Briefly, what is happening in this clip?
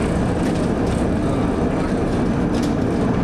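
1947 PCC streetcar running along its tracks, heard from the cab: a steady rumble of the traction motors and the wheels on the rails.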